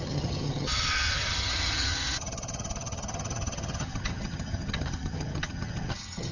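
Construction sounds cut together in quick succession: a power tool runs loudly for about a second and a half, then scattered clinks and metal knocks, ending with heavy strikes as a steel stake is driven into gravel.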